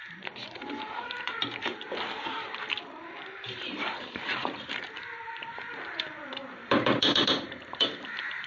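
A spatula stirring chicken pieces through a frying masala gravy in a pot, with a cluster of louder scrapes and knocks against the pot about six and a half seconds in.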